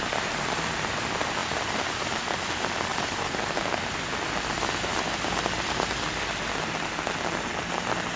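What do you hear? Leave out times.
Steady rain falling on a flooded street, with car tyres swishing through standing water.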